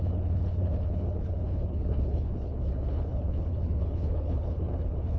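Harley-Davidson Road King's Milwaukee-Eight V-twin engine running steadily at cruising speed, heard from the rider's seat over wind and road noise.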